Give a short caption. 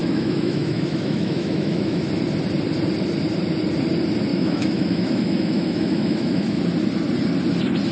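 Steady engine and airflow noise heard inside the cabin of a Boeing 777-300ER airliner, its GE90 jet engines running as it moves on the ground before take-off.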